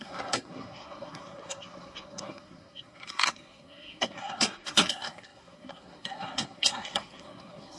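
Irregular sharp clicks and clinks of metal, a dozen or so spread unevenly, over faint background noise.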